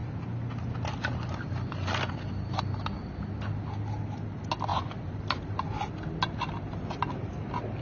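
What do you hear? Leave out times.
Wet cat food being shaken and tipped out of an opened metal pull-tab can into paper trays.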